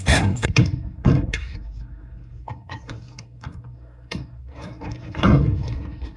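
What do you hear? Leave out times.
Cordless drill/driver running in several short bursts as it drives out the screws holding the washer's drain pump, with clicks and knocks of the plastic pump housing and tool being handled between the bursts.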